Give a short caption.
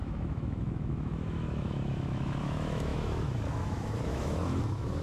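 Dirt bike engines running, one close by.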